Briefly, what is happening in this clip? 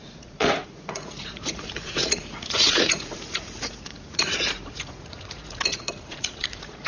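Forks clinking and scraping against plates as two men eat spaghetti hurriedly, in irregular clatters.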